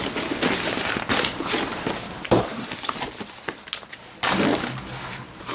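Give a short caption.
A clear plastic carrier bag holding a drink cup crinkles in short rustles as it is handled.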